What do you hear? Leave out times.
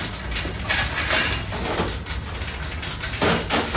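Irregular metallic clatter and knocks from an aluminium door frame being fastened at its base with a cordless drill.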